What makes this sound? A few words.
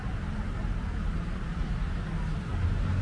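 vehicle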